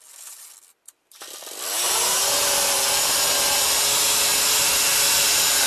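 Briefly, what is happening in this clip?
Homemade sawmill's engine-driven blade cutting through a hickory log, a loud, steady sawing drone.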